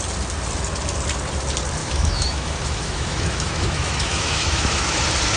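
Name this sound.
rain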